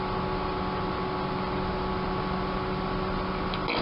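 Steady electrical hum made of several steady tones, with one short sharp click near the end.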